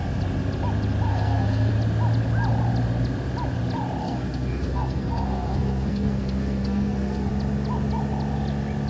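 Frogs calling around a waterhole, short calls repeated about twice a second, with a fast high ticking about three times a second and a steady low hum underneath.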